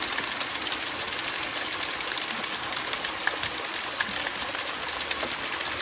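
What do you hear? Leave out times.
Running water, like a stream, flowing steadily.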